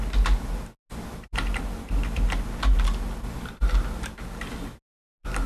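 Keys pressed on a computer keyboard: a scattering of separate clicks over a low hum, the sound dropping out completely twice.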